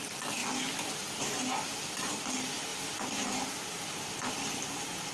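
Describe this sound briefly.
Spice-and-flour-coated chickpeas deep-frying in hot oil in a steel kadai, a steady sizzle.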